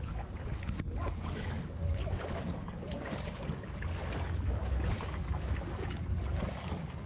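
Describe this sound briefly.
Feet wading through knee-deep muddy stream water, a steady sloshing and splashing with each stride, under a low rumble on the microphone.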